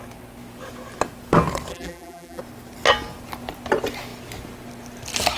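Kitchen knife chopping scallions on a wooden cutting board: a handful of short, irregular knocks, the loudest about a second in.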